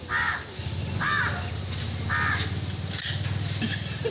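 A crow cawing three times, each caw short and harsh, over a steady low hum. A single sharp click comes near the end.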